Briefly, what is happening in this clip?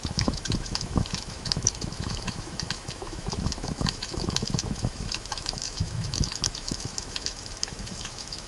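Underwater sound picked up by a diving camera: a faint, continuous crackle of small clicks, with scattered low, muffled knocks.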